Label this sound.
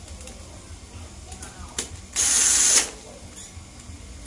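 cordless drill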